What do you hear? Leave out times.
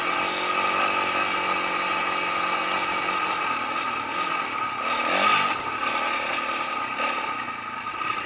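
Dirt bike engine running while riding a trail, its pitch rising and falling with the throttle.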